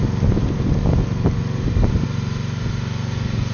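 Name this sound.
lawn mower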